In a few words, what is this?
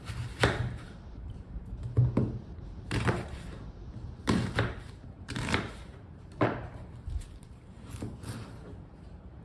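knife chopping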